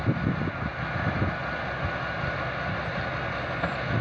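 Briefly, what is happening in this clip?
Crawler bulldozer's diesel engine running steadily under load as the blade pushes soil, with irregular low thuds and a faint steady whine.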